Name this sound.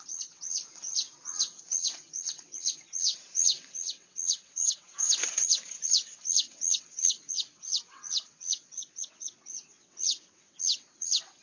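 chicken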